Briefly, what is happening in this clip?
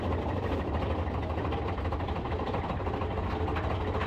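Big Thunder Mountain Railroad mine-train roller coaster running along its track, heard from on board: a steady, loud rumble and rattle of the cars on the rails.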